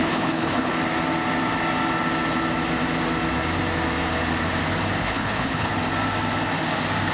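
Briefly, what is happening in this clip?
Claas Jaguar 850 forage harvester running under load while chopping maize: a steady engine drone with several constant whining tones, one of them high-pitched.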